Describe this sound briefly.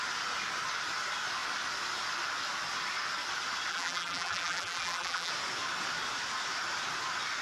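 Märklin model trains running on the layout's tracks: a steady whirring hiss of small motors and metal wheels on rail.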